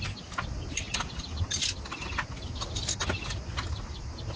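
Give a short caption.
Hand tools working on a scooter's front wheel.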